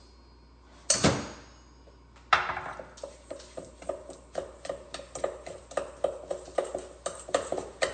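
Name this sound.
mixing bowl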